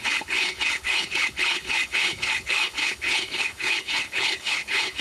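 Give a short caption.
Agawa folding bow saw with its all-purpose blade cutting through a hophornbeam (ironwood) log, a fast, even back-and-forth rasp of steady strokes.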